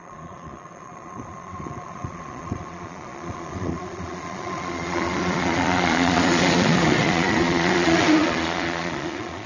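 ScotRail Class 170 Turbostar diesel multiple unit running through the station without stopping. Its diesel engines and wheels on the rails grow louder as it approaches, are loudest about six to eight seconds in, and then begin to fade as it draws away.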